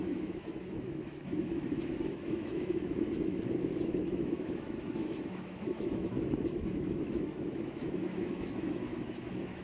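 Outrigger fishing boat's engine running steadily under way, a low drone.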